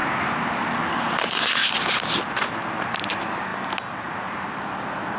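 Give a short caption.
Close handling noise: crackling rubs and about half a dozen sharp clicks, as a dried gar skull is turned in the fingers just in front of the microphone.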